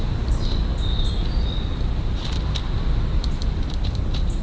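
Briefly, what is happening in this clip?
Carrion crow pecking at seed and a fat ball in a plastic feeder dish.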